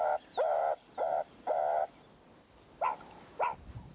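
Meerkat high-urgency alarm calls, warning that a predator is close: four calls in quick succession, a short pause, then two brief rising calls near the end.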